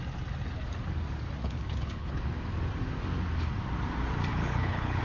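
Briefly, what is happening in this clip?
Road traffic on a city street.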